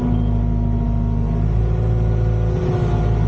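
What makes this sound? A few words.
excavator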